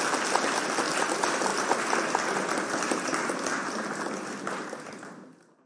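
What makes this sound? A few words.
applause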